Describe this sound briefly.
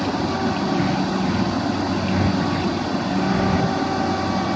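Liebherr R 966 crawler excavator's diesel engine and hydraulics working under load as it digs and loads a dump truck. A steady engine note runs underneath several louder noisy stretches of the bucket scraping and rocks clattering.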